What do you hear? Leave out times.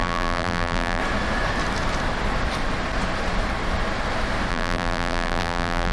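A train moving through the station: a steady rolling rumble.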